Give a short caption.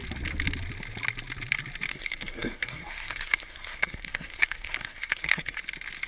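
Underwater sound picked up through a camera's waterproof housing: a constant fine crackle of tiny clicks.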